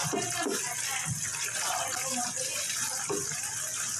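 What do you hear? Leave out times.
Eggs and a red mixture frying in a nonstick pan with a steady sizzle.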